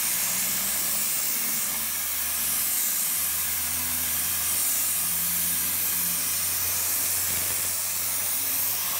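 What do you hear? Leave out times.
Griot's Garage Air Pulse compressed-air gun blasting air steadily, a loud continuous hiss as it blows water off a freshly steam-cleaned wheel well, with a low hum underneath that shifts in pitch.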